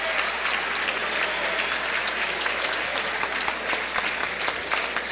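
Audience applauding: dense, steady clapping from a large crowd, thinning slightly near the end.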